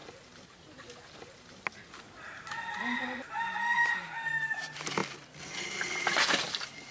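A rooster crows: one long call from about two and a half seconds in to about five. Near the end the loudest sound is a brief dry rustle and crackle of bundled dry palm fronds being handled and set down.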